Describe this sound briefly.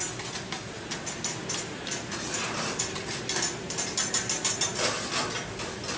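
Metal spatulas scraping and clacking against the steel top of a large round Mongolian-grill griddle as food is pushed and turned.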